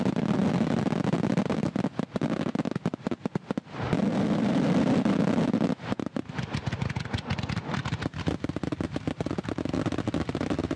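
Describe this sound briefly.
Daytime fireworks going off in a dense barrage of loud bangs and rapid crackling reports.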